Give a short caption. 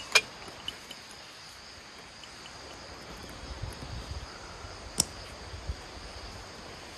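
A backpack being hung on a tree and handled: scattered sharp clicks and clinks of metal hardware and buckles, a few with a short metallic ring.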